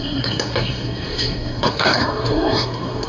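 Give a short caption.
Bowls and a utensil clinking and clattering as dry ingredients are tipped and scraped into a plastic mixing bowl.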